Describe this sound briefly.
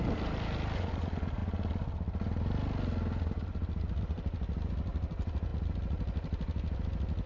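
Yamaha XT660Z Ténéré's single-cylinder engine running steadily.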